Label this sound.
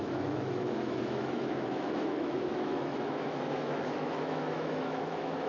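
race cars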